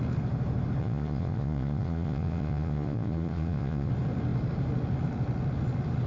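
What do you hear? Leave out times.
An engine idling steadily with a constant low hum, with a few faint ticks over it.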